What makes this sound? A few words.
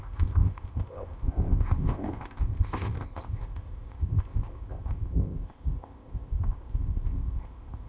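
wind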